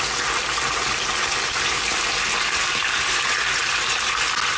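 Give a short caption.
Kingfish steaks frying in hot oil in a pan.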